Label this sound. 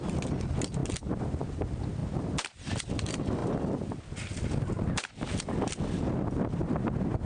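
shotgun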